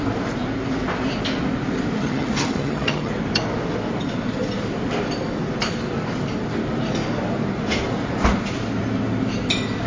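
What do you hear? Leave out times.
Scattered clinks of buffet plates, serving spoons and cutlery, a dozen or so sharp separate knocks, over a steady background hum.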